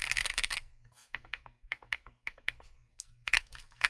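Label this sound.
mechanical keyboard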